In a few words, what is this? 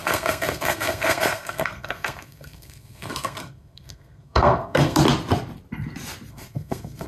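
shaker cup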